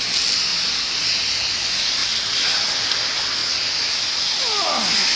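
Loud steady rustling hiss of a handheld camera being handled, with a glove or sleeve rubbing over its microphone. A short falling squeak comes near the end.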